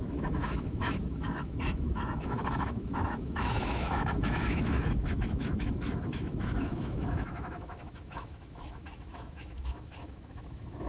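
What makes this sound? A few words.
marker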